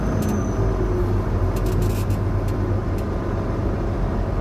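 Volvo VNL860 semi truck's diesel engine running steadily at low speed, a low drone heard from inside the cab, with a few light clicks and rattles.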